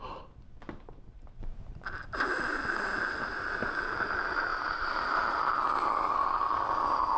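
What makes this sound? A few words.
inflatable doll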